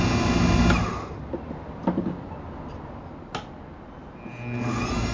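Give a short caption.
Small wood lathe running with a steady motor hum while a turning tool cuts a sugar maple pen blank.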